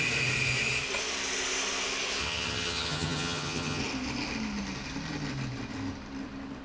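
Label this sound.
bench grinder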